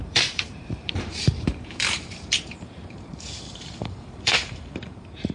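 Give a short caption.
BB rifle firing repeatedly: a string of sharp cracks at uneven intervals.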